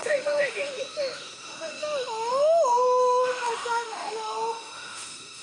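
Voices of several people calling out, with long drawn-out calls that rise and fall in pitch; one call is held for about a second, some two and a half seconds in.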